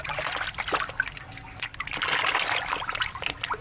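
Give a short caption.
Fish feeding greedily at the water surface of a pond.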